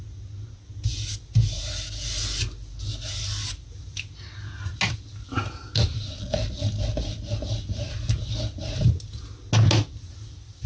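Paper pieces being slid and rubbed down by hand, with several sharp taps and a louder double knock near the end.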